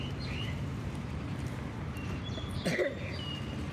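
Steady background of rain, with a few short high squeaks and a brief voice sound, the loudest moment, about three seconds in.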